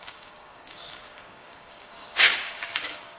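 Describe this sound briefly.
Masking tape and masking paper being handled and pressed onto a CV joint: soft crackles and clicks.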